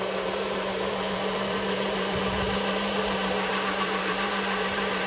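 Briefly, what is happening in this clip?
NutriBullet personal blender running without a break, its cup pressed down onto the motor base, blending hemp-seed milk.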